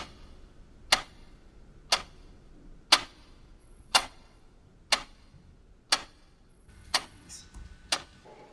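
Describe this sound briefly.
Quartz wall clock ticking.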